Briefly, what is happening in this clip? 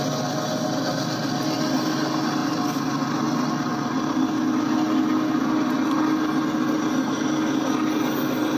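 Double-stack intermodal container cars rolling past on the rails: a steady, continuous noise of steel wheels on track.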